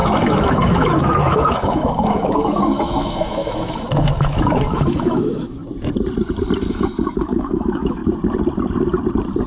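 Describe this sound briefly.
A scuba diver's regulator exhaust bubbles heard underwater close to the camera.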